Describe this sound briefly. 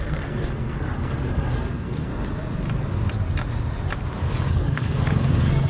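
Outdoor road noise with a motor vehicle passing.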